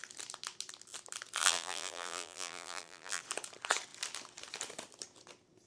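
Foil trading-card booster pack crinkling and tearing as it is ripped open by hand and the cards are pulled out of the wrapper. The crinkling dies away about a second before the end.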